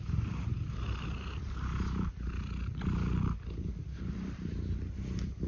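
Domestic cat purring close to the microphone while being stroked: a steady low rumble that swells and fades in roughly one-second cycles.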